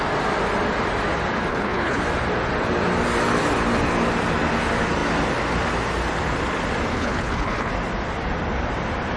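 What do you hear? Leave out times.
City street traffic: a steady wash of car and road noise from passing vehicles.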